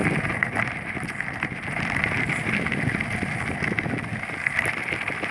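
Bicycle ride heard on a handheld phone: wind on the microphone and riding noise, with a steady high hiss and many small clicks and rattles.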